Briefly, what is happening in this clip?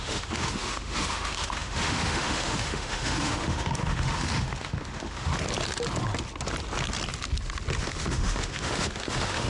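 Gloved hands rummaging through rubbish in a dumpster: plastic bags and wrap crinkling and rustling, with frequent irregular knocks and clatter as bottles and boxes are shifted.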